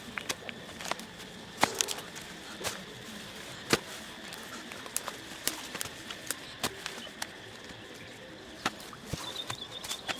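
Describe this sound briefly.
Irregular knocks and thuds of a wooden-handled digging tool chopping into soil, roots and grass clods. Under them runs a steady high thin whine.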